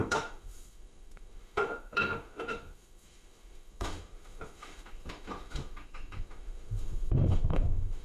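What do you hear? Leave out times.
Metal clanks and knocks from handling a steel floor jack and its tubular handle.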